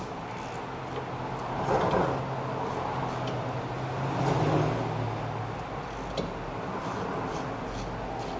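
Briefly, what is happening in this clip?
Hand-tool handling at a car's rear disc brake over a steady workshop hum.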